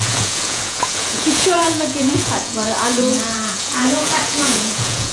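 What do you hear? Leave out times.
Sliced onions sizzling as they fry in oil in a steel pot, a steady hiss, with a metal spoon stirring them. Several sharp knocks and clatters stand out over it.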